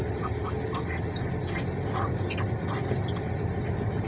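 Steady low rumble inside a stationary car's cabin, with faint scattered high-pitched ticks.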